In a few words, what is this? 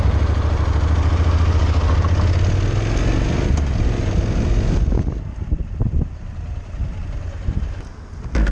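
motorcycle engine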